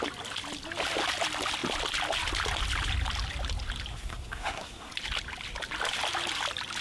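A large dog wading through a shallow stream, water splashing and sloshing around its legs with many small splashes, over trickling water.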